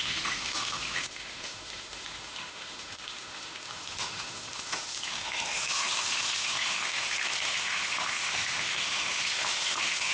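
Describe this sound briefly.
Food frying in hot oil in a pan.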